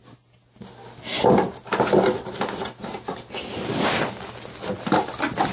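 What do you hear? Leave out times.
A cat meowing several short times amid scuffling and rustling, its head stuck in a tissue box.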